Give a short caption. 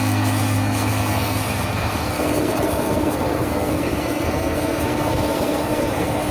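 An engine running steadily with a low hum.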